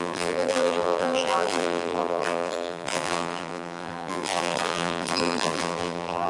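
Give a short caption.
Badminton rackets hitting shuttlecocks over and over in a feeding drill.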